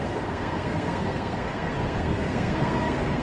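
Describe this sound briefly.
Steady rumbling noise of strong wind on the microphone, with a thin steady high whine running through it.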